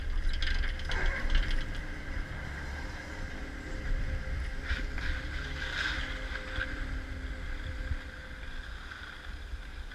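Skis sliding and scraping on packed snow, with wind buffeting the action camera's microphone. The scraping is louder about a second in and again around five to six seconds in, and a faint steady whine sits underneath.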